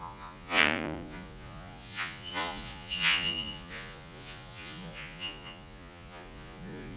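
Cue strikes and billiard balls clicking together during keglebillard play: a heavier knock about half a second in, then a string of sharp clicks, one of them ringing briefly near the middle.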